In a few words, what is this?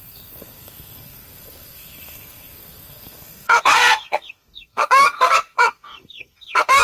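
chicken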